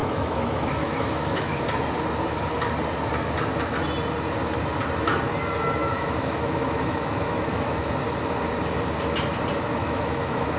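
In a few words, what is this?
rumble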